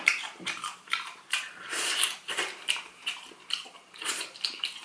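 Close-miked chewing of crispy fried chicken in a potato-starch coating: a run of irregular crunches, several a second.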